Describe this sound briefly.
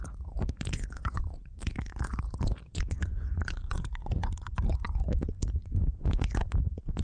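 Close wet mouth sounds and licking right on the microphone capsules of a Tascam DR-40X handheld recorder: a rapid, unbroken stream of sticky clicks and lip smacks, with deep thuds where the mouth presses against the mics.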